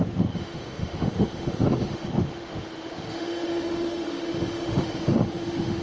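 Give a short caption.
Boeing 747-400 jumbo jet's four turbofan engines running at low power as it taxis, a steady jet hum and whine.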